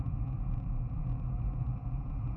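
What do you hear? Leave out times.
Longboard wheels rolling fast down asphalt, a steady rumbling road roar mixed with wind on the microphone.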